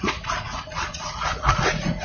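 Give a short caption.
Hands scrubbing shampoo lather into a wet long-haired cat's fur: many quick, irregular wet rubbing and squishing strokes.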